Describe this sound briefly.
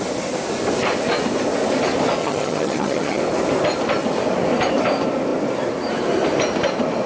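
Narrow-gauge steam railway carriages rolling past close by, a steady rumble with wheels clicking and clattering over the track.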